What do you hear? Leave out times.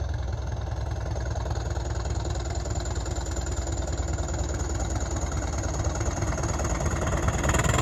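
English Electric Class 20 diesel locomotive hauling a train past.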